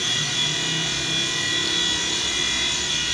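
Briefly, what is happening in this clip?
WL Toys V911 micro helicopter in flight: its small electric motors and rotor give a steady high-pitched whine.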